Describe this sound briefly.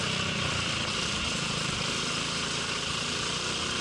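Briggs & Stratton LO206 single-cylinder four-stroke kart engine at racing speed.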